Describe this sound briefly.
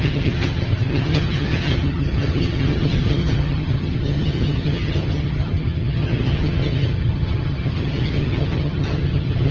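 Cars of a manifest freight train rolling past: a steady low rumble on the rails with wheel clatter that rises and falls.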